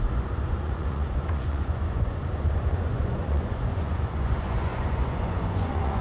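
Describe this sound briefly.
Steady low background rumble.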